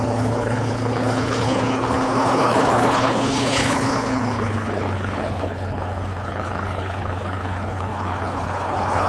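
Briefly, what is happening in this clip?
Wind buffeting the microphone over a rough rumble.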